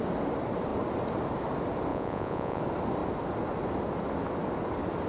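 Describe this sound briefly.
Steady, even rushing of water, the sound of a hill stream's flow or rain, unchanging throughout.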